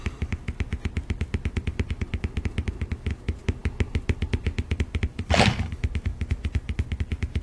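Rapid, even tapping on a tabletop, about ten light taps a second, with a short louder rush of noise about five and a half seconds in.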